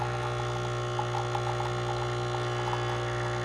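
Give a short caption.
Nespresso Essenza Mini's vibratory pump running steadily with a hum while it pushes water through a capsule to brew a lungo.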